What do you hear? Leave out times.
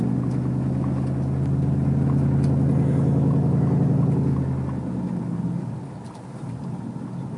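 Pickup truck engine running under throttle, heard from inside the cab with road and tyre noise. The engine note is steady and strong.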